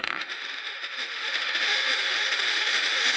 Sound effects > Objects / House appliances
OBJCoin-Samsung Galaxy Smartphone, CU Quarter, Drop, Spin 04 Nicholas Judy TDC
A quarter dropping and spinning.
drop, foley, Phone-recording, quarter, spin